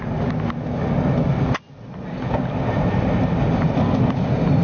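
Vintage Budapest L-type tram car running toward the listener, with a steady rumble of its running gear on the rails and a few sharp clicks. The sound cuts out briefly about two seconds in.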